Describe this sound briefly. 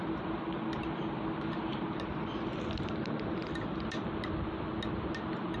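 A metal spoon scraping and clicking against a small bowl of yogurt (doi) as it is eaten, in scattered light clicks, over a steady low hum.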